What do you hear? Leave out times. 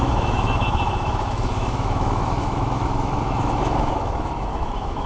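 Royal Enfield Himalayan's single-cylinder engine running steadily at low speed as the motorcycle creeps through slow traffic, with the sound of surrounding traffic behind it.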